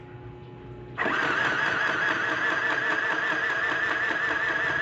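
Electric mini sewing machine starting up about a second in and stitching steadily: a slightly wavering high motor whine over rapid, even needle ticking.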